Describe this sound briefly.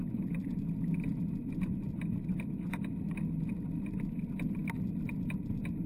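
Steady rumble of a wheeled dryland mushing rig rolling over hard beach sand, picked up through a camera mounted on the rig's frame, with frequent light rattles and clicks from the rig.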